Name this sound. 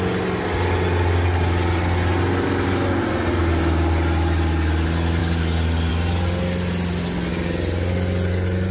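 truck engine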